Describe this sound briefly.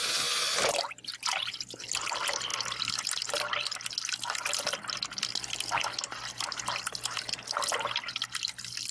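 Liquid running and dripping: a dense, crackly trickle full of small splashes and drips, with a faint steady low hum beneath, dipping briefly a few times.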